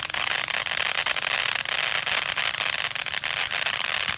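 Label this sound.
fireworks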